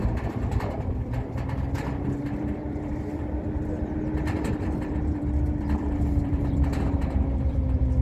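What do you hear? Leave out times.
A vehicle's engine and road rumble, heard from inside the cab while driving.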